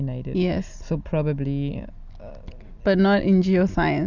in the grounds of Tusimpe Mission, Binga - i am a black woman geo-scientist..
Binga, Zimbabwe, 31 July 2016